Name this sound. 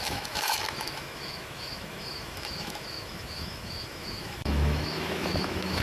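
cricket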